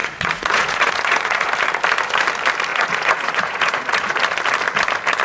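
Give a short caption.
Audience applauding: dense, steady clapping that starts suddenly and keeps going.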